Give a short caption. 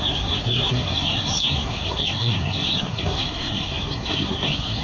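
A flock of Cornish cross broiler chicks peeping continuously, many short high chirps overlapping.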